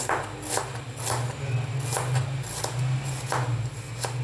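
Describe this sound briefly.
Kitchen knife slicing small cloves on a plastic cutting board.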